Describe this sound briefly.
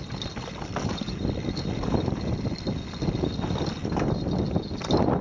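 Mountain bike ridden fast down a dirt trail: tyres rumbling over the ground, with the bike clattering and knocking over roots and bumps as it picks up speed.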